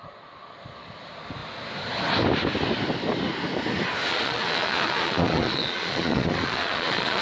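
London Midland Class 350 electric multiple unit passing through the station at speed. A rush of wheel and air noise builds as it approaches, then comes a loud, continuous run of wheels rumbling and clattering over the rails as the carriages go by, easing slightly near the end.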